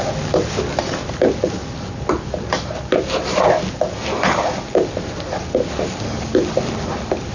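Silicone spatula folding whipped egg white into strawberry cake batter in a stainless steel mixing bowl: soft wet scraping and squelching, with irregular light taps and clicks of the spatula against the bowl.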